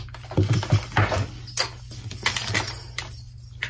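Light clicks and knocks of a mini hot glue gun and its cord being handled and set down on a tabletop while it is connected, with the loudest knock a little over a second in.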